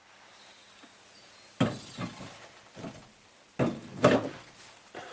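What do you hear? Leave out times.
Copper hammer tapping the motor's mounting pin through the pillar drill's head.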